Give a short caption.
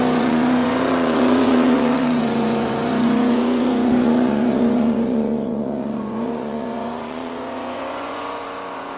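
Toyota 1UZ-FE 4.0-litre V8 in a 1989 Toyota Pickup, revving under load as the truck plows through deep snow.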